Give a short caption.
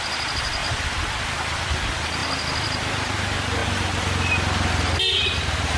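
Small waterfall running down a rock face, a steady rushing splash.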